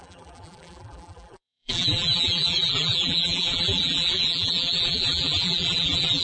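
A dense, steady chorus of many ducklings peeping at once, starting about two seconds in and cutting off abruptly near the end. Before it there is only faint, quiet outdoor ambience.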